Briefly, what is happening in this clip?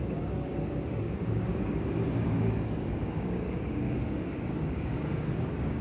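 Steady, dense background noise of the eatery: a continuous low rumble with a thin high-pitched whine running through it.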